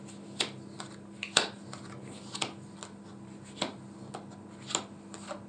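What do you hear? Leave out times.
Tarot cards dealt one at a time from the deck onto a cloth-covered table.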